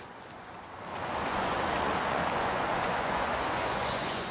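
Road traffic going by: a vehicle's tyre and engine noise swells up about a second in, holds, then eases off near the end.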